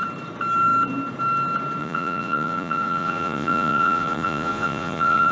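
Box truck's reversing alarm beeping over and over at one steady pitch as the truck backs up, over the low running of its engine.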